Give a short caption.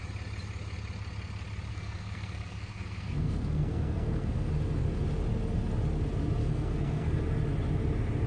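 Large farm truck engine idling steadily.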